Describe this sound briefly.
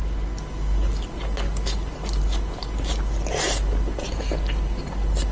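Close-miked biting and chewing of a meat-filled roti John.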